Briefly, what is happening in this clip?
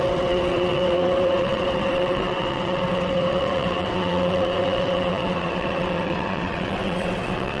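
Steady drone of ships' diesel engines, from the tugboat and the container ship manoeuvring close by, with a constant hum of several steady tones.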